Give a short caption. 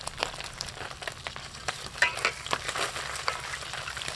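Fish pieces deep-frying in hot oil in a wok, a steady sizzle full of irregular crackles and pops.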